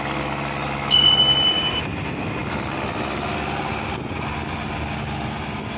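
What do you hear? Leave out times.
Mahindra Arjun Novo 605 DI 4WD tractor's 57 HP diesel engine running steadily under load as it pulls a fully loaded trolley through deep mud.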